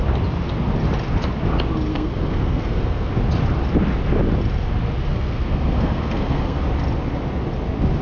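Road traffic noise with a steady low rumble of wind on the microphone of a camera on a moving bicycle.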